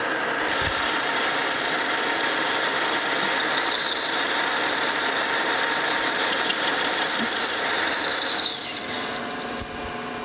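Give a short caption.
Metal lathe running while a carbide-insert tool takes a light finishing facing cut, about four or five thousandths, across a brazed cast-iron casting, giving a steady cutting hiss.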